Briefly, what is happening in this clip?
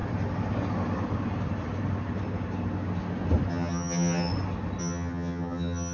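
Inside a Volgabus-5270.GH city bus on the move: the engine hums steadily under road and cabin noise.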